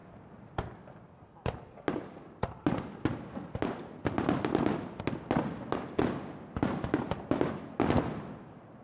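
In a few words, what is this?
fireworks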